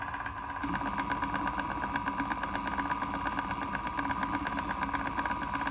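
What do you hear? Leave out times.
Electric Eel Wheel electric spinning wheel running, its motor and spinning flyer making a steady whir with a fast, even pulse as wool is spun onto the bobbin.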